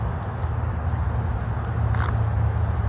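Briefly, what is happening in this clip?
Insects trilling in a steady, unbroken high-pitched drone.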